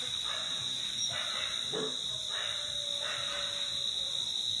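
Steady high-pitched drone of night insects, with a few faint hushed noises and a small knock about two seconds in.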